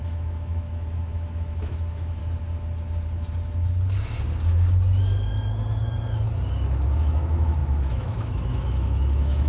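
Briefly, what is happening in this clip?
City bus heard from inside the passenger cabin: the engine idles steadily while the bus is stopped.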